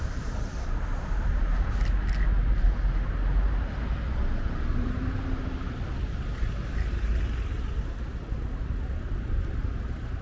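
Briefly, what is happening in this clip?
Steady city street traffic noise heard from a moving bicycle, dominated by a heavy low rumble, with a few faint clicks.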